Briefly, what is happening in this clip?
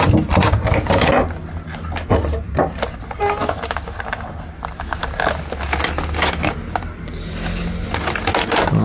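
Cardboard box and plastic packaging of an action figure being handled and opened.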